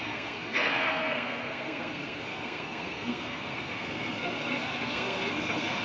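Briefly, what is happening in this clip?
Steady running noise of a flexo printing machine with its die-cutting unit and conveyor.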